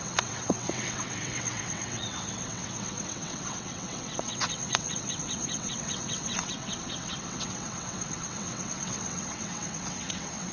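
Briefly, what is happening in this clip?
Night insects chirring in a steady, high, finely pulsing chorus.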